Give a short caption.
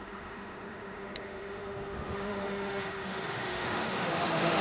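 Vehicles passing at full throttle.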